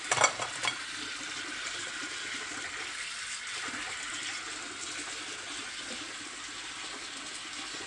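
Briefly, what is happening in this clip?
Steady running and splashing water as cooked mud crabs are washed and cleaned. A few sharp clacks of crab shell being handled and broken come through it.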